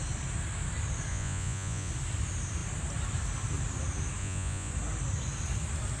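Outdoor ambience: a steady high-pitched insect drone that slowly wavers up and down in pitch, over a low rumble.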